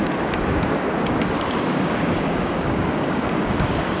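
Steady rush of wind on the microphone and sea water around a small fishing boat, with a few faint ticks in the first couple of seconds.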